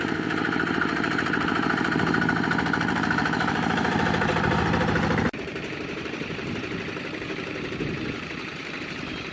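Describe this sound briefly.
Single-cylinder diesel engines of two-wheel walking tractors running under load as they pull loaded trailers, one growing louder as it comes close.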